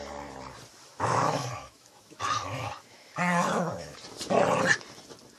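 Dogs growling in rough play: about five growls in a row, each half a second to a second long.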